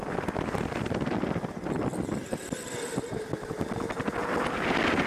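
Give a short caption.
Onboard sound of an electric indoor go-kart at speed.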